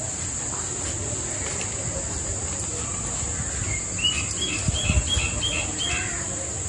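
A steady, high-pitched insect chorus, with a bird calling a quick run of short chirps about three and a half to six seconds in. A few low thumps come near the middle of the bird's calls.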